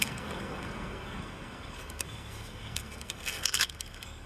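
Eggs being cracked open by hand: scattered sharp cracks, with a quick run of cracking and shell crunching about three and a half seconds in.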